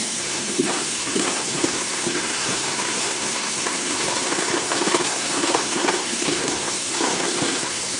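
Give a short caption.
Water poured from a glass measuring cup into an empty plastic 2-liter bottle, a steady rushing, splashing pour.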